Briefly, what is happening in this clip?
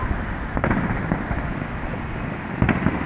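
Fireworks display going off: a continuous crackle with irregular bangs, several louder booms among them.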